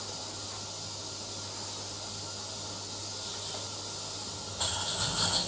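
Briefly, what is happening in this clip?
Steady hiss of steam from a live steam O gauge model locomotive.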